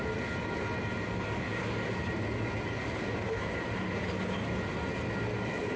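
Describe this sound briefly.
Freight train of tank cars rolling past: a steady rumble and clatter of steel wheels on the rails, with faint steady high tones over it.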